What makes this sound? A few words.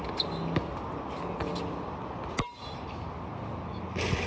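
basketball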